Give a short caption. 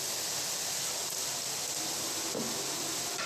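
Chopped onions and green chillies frying in oil in an aluminium kadai: a steady, soft sizzle.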